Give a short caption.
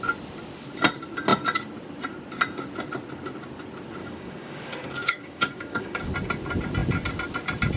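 Metal clinks and knocks as a steel brake caliper bracket is lined up on a new rotor and its bolts are started.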